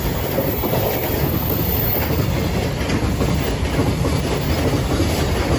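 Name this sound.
freight train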